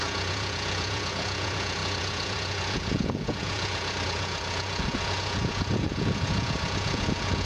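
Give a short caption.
Caterpillar D5K2 crawler dozer's diesel engine running steadily while the blade is worked on the hydraulics.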